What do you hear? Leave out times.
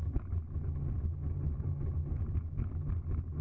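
Motorboat running at speed over open water: a steady low engine drone with frequent short knocks on top.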